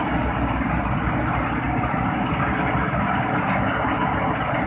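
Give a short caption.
Kubota 5501 tractor's four-cylinder diesel running steadily under load, driving a PTO straw reaper that cuts stubble and blows the straw into a trailer.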